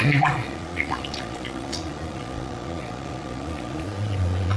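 Silicone spatula stirring a runny garlic-butter marinade in a glass bowl: wet squishing and light clicks of the spatula against the glass, busiest near the start. A low steady hum runs underneath and grows louder near the end.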